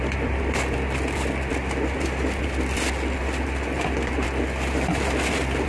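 Fingers handling a cardboard box and its paper packing, giving a few short faint rustles and clicks over a steady low room hum.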